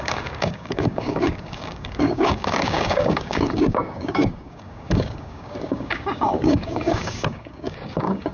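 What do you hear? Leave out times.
Old asphalt roof shingles being pried and torn off wooden roof boards with a hand tool.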